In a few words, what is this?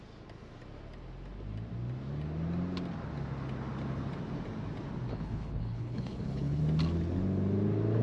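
car engine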